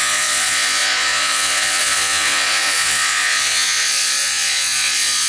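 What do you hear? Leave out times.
Bauer 6-inch bench grinder grinding a steel kukri blade: a loud, harsh grinding of steel against the spinning wheel.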